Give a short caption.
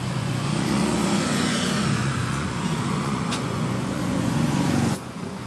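Street traffic: motor scooter and car engines running past with a steady low hum, and a few sharp clicks.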